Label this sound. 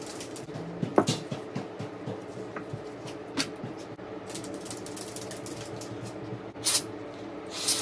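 tool handling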